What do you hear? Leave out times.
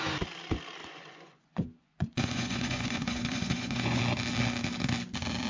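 An angle grinder works on steel.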